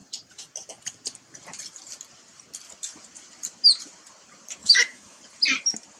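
Dry leaf litter crackling faintly under a pig-tailed macaque's footsteps, in many small scattered clicks. A few louder, short high-pitched sounds stand out about three and a half, four and a half and five and a half seconds in.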